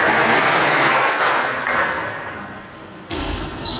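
Spectators applauding a won point in a table tennis match, the clapping dying away over about three seconds.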